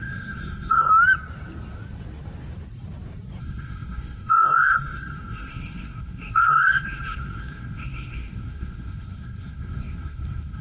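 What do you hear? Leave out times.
Asian koel calling.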